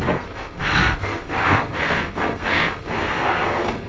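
A damp cloth scrubbed back and forth over the fabric seat of a sofa, in about two rubbing strokes a second.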